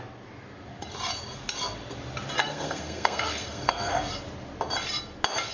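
Metal slotted spatula working thin poha and its tempering in a kadhai: repeated sharp clinks and scrapes of metal on the pan, spread through several seconds, over a light rustle from the stirring.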